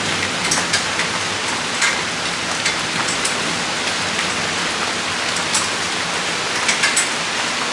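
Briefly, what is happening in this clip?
Rain shower falling steadily, with individual drops striking a nearby surface as sharp ticks scattered throughout.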